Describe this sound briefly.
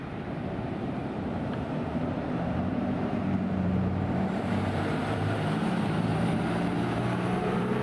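Fire apparatus diesel engines and road noise rumble as the emergency vehicles pull out.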